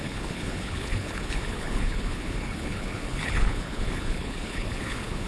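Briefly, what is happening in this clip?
Steady rushing of shallow river current around the wader's legs, with low wind rumble on the microphone.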